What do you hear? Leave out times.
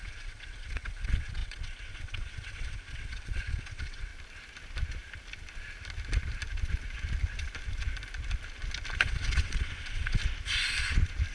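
Mountain bike clattering over a loose rocky track at speed: the tyres crunch on the stones, and the bike knocks and rattles constantly under a low rumble.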